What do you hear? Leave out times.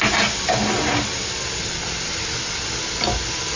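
Diced onion and peppers sizzling in oil in a nonstick frying pan, stirred with a wooden spoon, with two sharp knocks of the spoon or ingredients against the pan.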